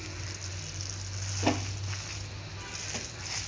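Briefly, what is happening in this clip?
Noodles being stir-fried in a metal wok: a steady sizzle with the spatula stirring and scraping, and a few sharp knocks of the spatula against the wok, over a steady low hum.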